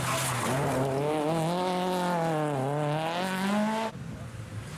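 A rally car's engine revs hard as the car slides through a tight junction. Its note climbs, falls and then climbs again as it accelerates out of the corner. The sound cuts off abruptly about four seconds in, and a fainter engine note from another car follows.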